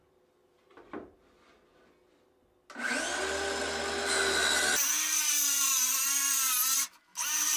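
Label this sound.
circular saw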